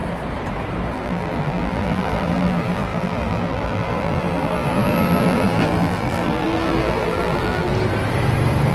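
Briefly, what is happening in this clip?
Motor traffic noise.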